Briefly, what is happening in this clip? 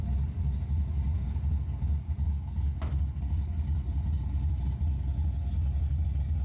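A 1970 Ford Mustang Boss 302 tribute's 302 V8 idling steadily with a deep low rumble.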